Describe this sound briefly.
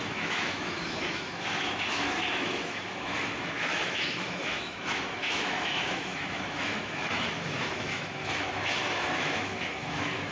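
Automatic paper plate (dona pattal) making machine running: a steady motor hum with repeated sharp clacks as the die press opens and closes, forming foil-laminated paper plates.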